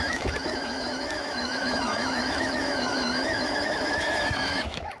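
Power Wheels ride-on toy car's electric motors and gearbox whining steadily as it drives, stopping abruptly near the end.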